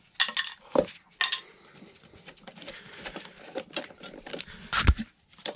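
Steel screw clamps clinking and knocking against the scooter wheel and its wooden support as they are handled, a string of sharp metallic clicks with a heavier thump about five seconds in.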